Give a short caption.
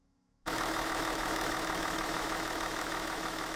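Hyundai Veracruz's V6 CRDi diesel engine idling steadily with a diesel clatter.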